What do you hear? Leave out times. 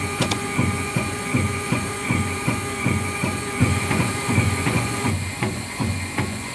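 FARO F1 four-axis CNC engraving machine texturing a metal pen barrel: a rapid, even knocking as the tool cuts.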